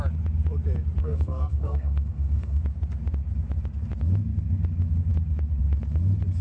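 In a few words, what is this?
car engine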